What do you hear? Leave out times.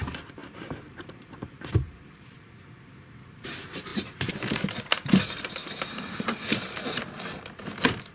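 Hand-handling noise of a thin clear plastic RC car body shell and polystyrene foam spacer blocks.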